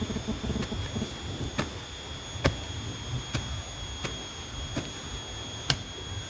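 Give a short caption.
Steady, high-pitched chorus of insects in the surrounding trees, slowly growing louder.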